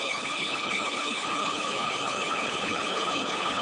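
Class 444 electric multiple unit moving through the station, with a steady high whine from its traction equipment over the rolling noise of its wheels on the rails.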